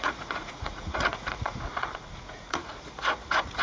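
Small metal clicks and scrapes of a nut being tried on a threaded fitting on a plastic fuel tank: several irregular ticks, the sharpest about three-quarters of the way through.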